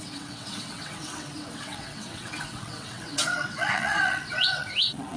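Birds calling in the background: a drawn-out, wavering crow-like call about three and a half seconds in, followed by two short rising chirps, over a faint low hum and light water sounds from fish being rinsed in a metal basin. A sharp click comes just before the call, and another near the end.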